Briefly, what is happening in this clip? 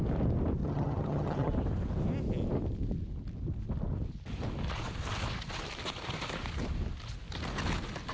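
Strong wind buffeting an action camera's microphone as a snowboard rides downhill.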